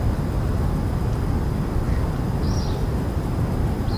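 Steady low background noise outdoors, with one short high bird call a little under three seconds in.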